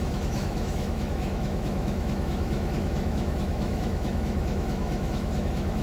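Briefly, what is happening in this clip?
EMD G8 diesel-electric locomotive idling, a steady low engine drone.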